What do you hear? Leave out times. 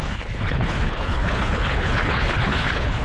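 Wind buffeting the camera microphone and tyres rolling over a dirt and rock trail as a downhill mountain bike descends at speed.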